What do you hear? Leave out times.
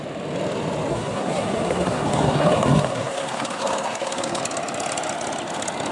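Twin-engine Piper Aztec running as it rolls along the runway.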